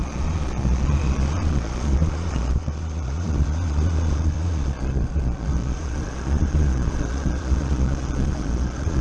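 Wind buffeting the microphone of a camera on a moving Yamaha motorcycle, with the bike's engine and tyre rumble running steadily underneath.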